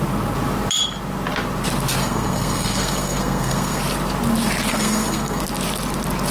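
Silicone spatula folding chopped chocolate into thick red velvet cookie dough in a glass mixing bowl: soft scraping and squishing, with a sharp ringing clink on the glass about a second in.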